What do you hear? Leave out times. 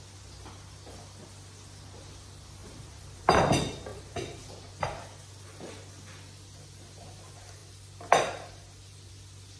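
A few sharp knocks of a knife and wooden cutting board on a table as a lemon is cut.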